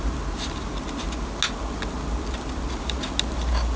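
Fingers pressing a small plasticard door piece into a card model's doorway: faint light ticks of plastic against card, with one sharp click a little under one and a half seconds in, over a low steady hum.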